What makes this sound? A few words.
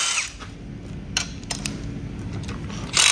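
impact driver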